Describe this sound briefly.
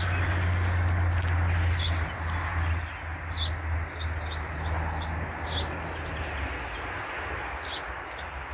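Small birds chirping.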